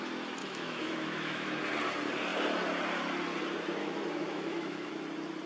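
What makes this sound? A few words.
vehicle engine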